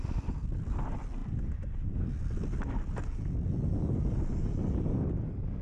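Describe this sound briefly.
Mountain bike descending dirt singletrack at speed: steady low rumble of tyres and bike over the trail, mixed with wind buffeting the microphone.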